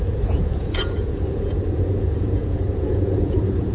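Steady low background rumble, with a light click about half a second in as the brake caliper and pad parts are handled.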